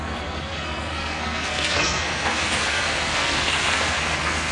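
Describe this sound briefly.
Steady low engine rumble from heavy machinery.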